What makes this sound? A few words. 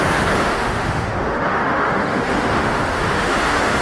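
wind noise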